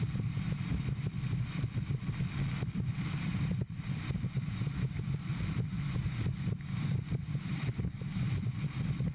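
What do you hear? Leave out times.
Bass boat's outboard motor running steadily at cruising speed, a constant low drone with rushing wind and water noise over it.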